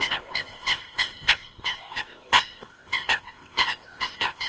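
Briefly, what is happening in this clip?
American coots calling with short, nasal honking notes. A quick series of notes comes first.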